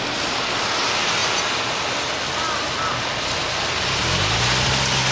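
Steady outdoor hiss of background noise, with a low engine hum, like a motor vehicle's, coming in about two-thirds of the way through, rising a little in pitch and then holding steady as it grows louder.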